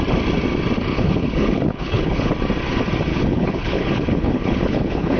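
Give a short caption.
Motorcycle running steadily as it rides over a rough, loose gravel and stone track, the engine sound mixed with the bumping and jolting of the bike over the rocks.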